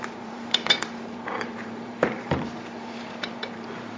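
Metal parts of an SMC filter-regulator-lubricator unit clicking and clinking as they are handled and taken apart, a few short light knocks scattered through.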